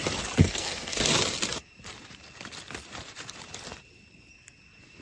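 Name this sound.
dry leaves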